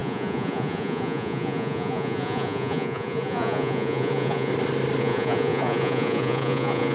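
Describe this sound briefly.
A steady motor hum that grows gradually louder.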